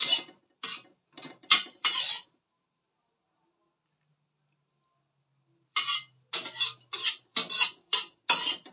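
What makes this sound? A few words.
dishes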